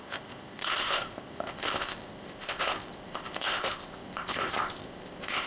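Pepper mill with a ceramic CrushGrind grinding mechanism crushing peppercorns as it is twisted by hand, six short crunches about a second apart.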